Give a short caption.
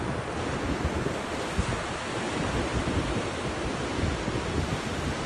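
Ocean surf breaking and washing up a sandy beach in a steady, unbroken wash. Wind buffets the microphone in uneven low gusts.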